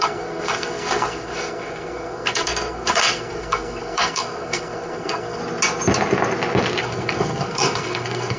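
GE Trimline 500's automatic record changer cycling: a series of irregular mechanical clicks and clunks as the changer works and the tonearm swings over onto the record, with two louder knocks about three and seven and a half seconds in. A faint steady hum runs under it.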